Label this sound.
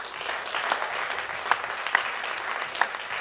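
applause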